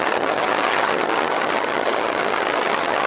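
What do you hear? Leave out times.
Gale-force storm wind, Beaufort 8–9, blowing across the microphone: a loud, unbroken rushing noise.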